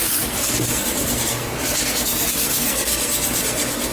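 Scraping and rubbing on hard plastic model-kit parts. A louder rasping stroke comes right at the start, followed by lighter, quick scratches and small clicks.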